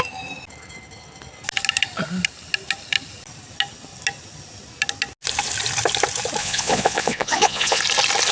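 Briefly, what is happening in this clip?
Hot cooking oil in a metal kadai giving scattered sharp pops and ticks.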